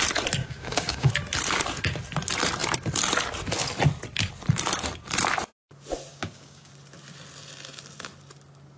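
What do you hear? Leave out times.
Hands squeezing and kneading slime in a bowl, making crackling, crinkly squishes.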